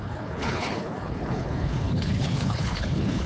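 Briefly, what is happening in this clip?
Wind buffeting the microphone over the steady rush of river water around a boat, with a few small clicks and knocks.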